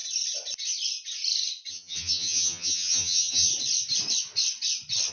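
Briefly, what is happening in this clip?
White-eyes (pleci) calling, a recording made to lure the birds for trapping: rapid, continuous high-pitched twittering chirps.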